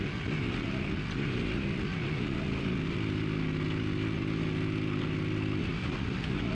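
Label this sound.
post hole auger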